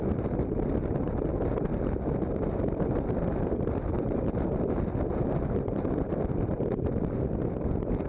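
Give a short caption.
Loud, steady wind rush over the microphone of a motorcycle cruising in sixth gear, with the ride's noise blended underneath and no distinct engine note standing out.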